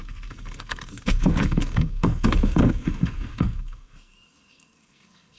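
Dull thumps and sharp taps of gear and body shifting against a plastic fishing kayak's hull, in a quick irregular run, stopping about four seconds in.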